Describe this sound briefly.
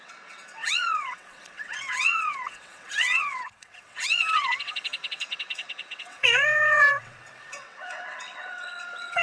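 Domestic cats and kittens meowing: about nine separate meows with pauses between them.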